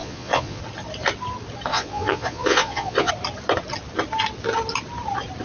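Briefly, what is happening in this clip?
Close-up eating sounds: wet chewing and mouth clicks, with fingers squishing rice and curry gravy, as irregular sharp clicks with no steady rhythm.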